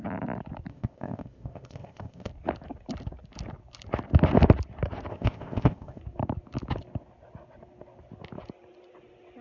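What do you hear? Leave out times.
Phone microphone rubbing and knocking against hair and a sweater as the phone is swung around.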